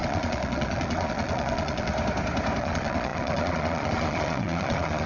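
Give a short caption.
A concrete mixer-loader's engine runs steadily with a fast, dense chugging beat.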